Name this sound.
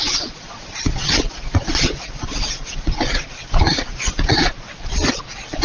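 digging tool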